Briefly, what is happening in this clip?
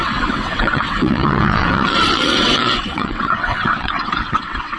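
Underwater noise of water rushing and gurgling around the camera.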